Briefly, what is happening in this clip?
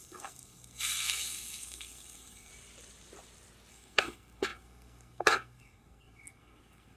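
A wooden spoon clinking and scraping against a glass bowl and a wide metal pan.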